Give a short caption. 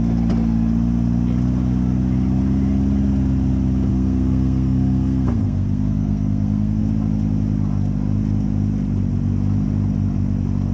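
Off-road buggy engine running under load as it crawls over slickrock and sand, heard close up from on the vehicle.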